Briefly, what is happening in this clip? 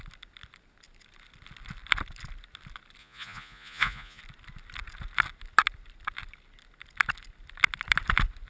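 Skis running and scraping through snow, heard from a helmet-mounted GoPro.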